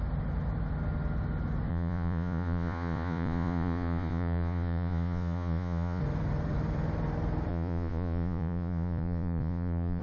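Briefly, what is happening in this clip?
Diesel semi-truck engines idling: a steady low hum that keeps an even pitch.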